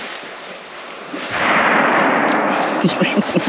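A distant muzzleloader shot about one and a half seconds in, a dull report that rolls and fades through the hills for about a second. Near the end comes a burst of laughter.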